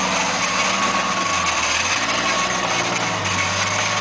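Lifted off-road SUV's engine running steadily at low revs as it crawls over rocky ground, its pitch shifting slightly now and then.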